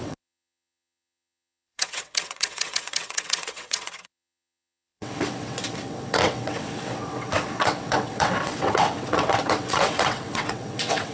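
A quick run of typewriter-style key clicks lasting about two seconds, set between stretches of dead silence. From about four and a half seconds in, food containers are handled on a kitchen counter, with scattered knocks and taps as a plastic lid is pulled off an aluminium food tin.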